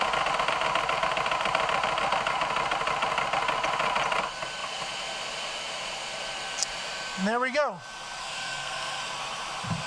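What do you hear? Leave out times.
Air Venturi Nomad II portable PCP compressor running under load while filling an air rifle, its pump and cooling fans going steadily.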